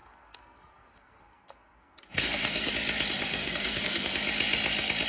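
Chainsaw mounted in a chainsaw mill starting up suddenly about two seconds in, then running loud and steady.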